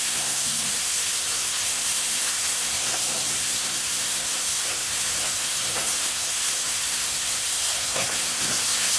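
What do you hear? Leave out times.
Seafood sizzling as it is stir-fried in a frying pan on a portable gas stove.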